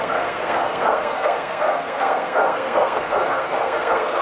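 MTH standard gauge tinplate train running on three-rail track, with the steady rumble and clatter of its metal wheels on the rails.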